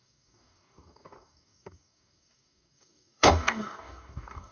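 Homemade fishing crossbow firing: a few seconds of near-quiet while aiming, then a sudden loud snap of the release about three and a half seconds in, followed by a rough clatter as the bolt's braided line pays out from the reel.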